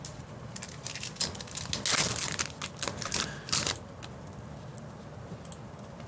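Trading-card pack wrappers crinkling and tearing, with scattered light clicks as the cards are handled. The loudest crackles come about one and a half and three and a half seconds in, and after that only faint clicks remain.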